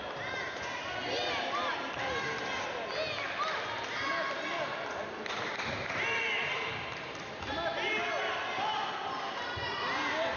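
Several voices shouting and calling over one another, as at a youth taekwondo bout, with occasional dull thuds from feet or kicks on the mats and body protectors.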